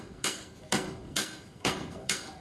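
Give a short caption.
Sledgehammer and hand hammer striking red-hot leaf-spring steel on a steel post anvil, forging a knife blade.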